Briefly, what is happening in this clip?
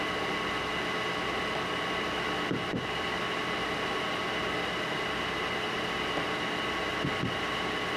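Steady whirring hum of a small bench fan with a fixed whine, under light clicks and taps from handling an e-bike controller circuit board and soldering tool.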